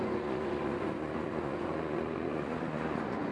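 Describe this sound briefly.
Racing go-kart engine heard from onboard, running hard with its pitch rising and falling as the kart accelerates and lifts through the corners of the track.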